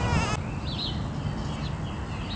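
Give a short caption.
Outdoor yard ambience: short high bird chirps and a couple of quick trilling calls over a steady, uneven low rumble.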